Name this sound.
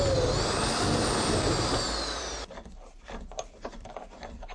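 hand tool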